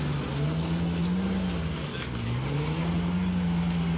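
Lifted Jeep Wrangler's engine revving hard under load as it starts up a muddy hill climb. The pitch rises, dips briefly about two seconds in, then rises again.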